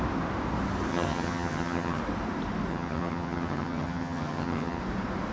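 Steady road traffic noise, a continuous rumble with a faint steady hum, rising slightly just after the start.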